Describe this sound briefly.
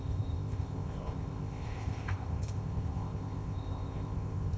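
Steady low roar of a glass studio's gas-fired furnace and glory hole burners.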